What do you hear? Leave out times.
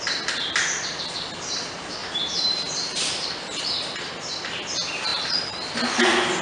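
Chalk writing on a chalkboard: faint, irregular scratches and taps as letters are stroked out, one after another.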